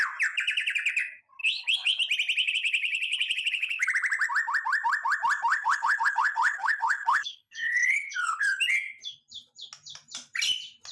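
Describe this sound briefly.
White-rumped shama (murai batu) singing loudly in long, varied phrases.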